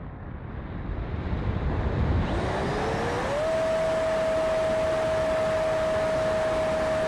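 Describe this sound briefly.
Electric ducted fan of a Freewing F-35 RC jet, heard from an onboard camera.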